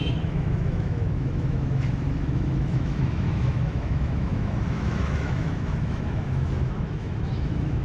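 Street traffic noise: a steady low engine hum from nearby motor vehicles over a general din of the road.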